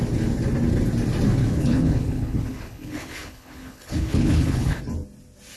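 Lift's sliding doors closing with a low rumble that fades over a couple of seconds, then a thump about four seconds in.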